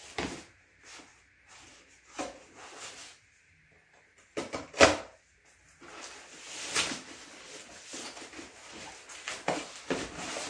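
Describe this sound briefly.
Cardboard mailing box being opened by hand: scraping, tearing and rustling of cardboard and packing.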